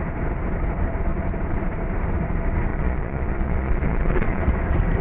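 Delivery truck cab noise while driving: a steady, loud rumble of engine and road noise, cutting off abruptly at the end.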